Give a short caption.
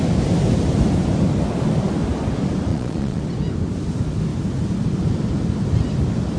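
Ocean surf breaking and washing up the sand.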